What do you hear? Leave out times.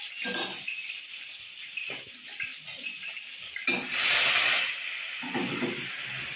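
Chopsticks knock a few times against a hot frying pan over a faint sizzle.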